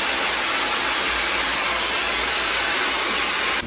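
Hand-held hair dryer blowing steadily, an even rush of air. It cuts off abruptly near the end, followed by a short knock.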